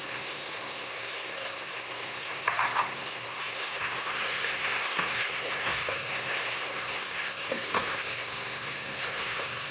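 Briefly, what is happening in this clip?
Keema masala with freshly added capsicum strips sizzling steadily in a pot, with a wooden spatula stirring through it now and then.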